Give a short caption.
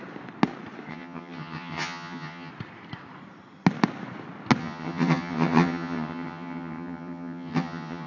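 Aerial firework shells bursting in sharp bangs, some in quick clusters, with crackling between them.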